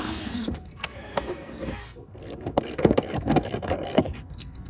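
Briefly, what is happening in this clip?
Power tools running in short separate bursts, a cordless angle grinder among them, with clicks and knocks of parts and hardware being handled in between.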